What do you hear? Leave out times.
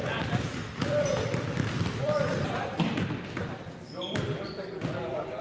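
Basketballs bouncing on a gym's hardwood floor: repeated dribbling thuds, with voices and short squeaks echoing through the hall.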